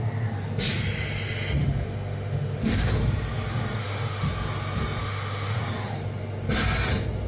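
Syil X7 CNC milling machine running after cycle start: a steady low hum, with a sharp click about half a second in, a loud hiss about two and a half seconds in that fades into a fainter hiss, another loud hiss about six and a half seconds in, and a sharp click near the end.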